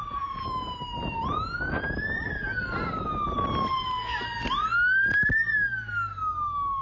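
Police car siren wailing, its pitch rising quickly and falling slowly in a cycle about every three seconds, over wind rumble on the microphone from riding. A sharp knock about five seconds in.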